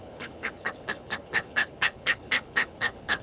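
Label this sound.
goose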